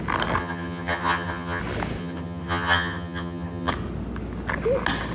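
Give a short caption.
Small paperboard toy box being folded and pressed together by hand: faint crinkling of creasing card, broken by a handful of sharp clicks as flaps and tabs are pushed into place.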